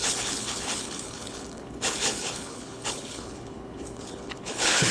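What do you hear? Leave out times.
Salt being poured into a plastic bowl on a kitchen scale.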